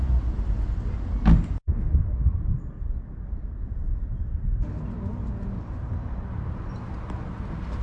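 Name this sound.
church bells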